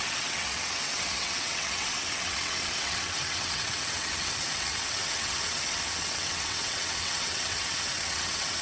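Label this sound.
truck engine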